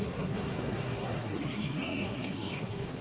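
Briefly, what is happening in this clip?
Ocean surf breaking and washing ashore.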